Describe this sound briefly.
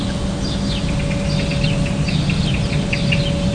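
Small birds chirping repeatedly in short, quick notes over a constant low rumble of street background noise, with a faint steady hum underneath.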